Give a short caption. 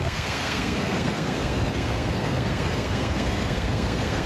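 Loud, steady rushing of white water pouring over boulders in a mountain river.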